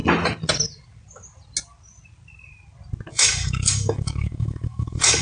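A few sharp clacks and knocks, the loudest from about three and a half seconds in, over a low rumble, with a short rustling scrape near the start.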